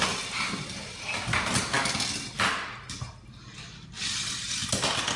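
A dog's claws skittering and clicking on a hardwood floor as it scampers about, with a few sharp knocks scattered through.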